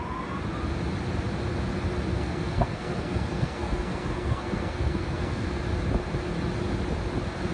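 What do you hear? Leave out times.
EH500 electric locomotive's cooling blowers starting up.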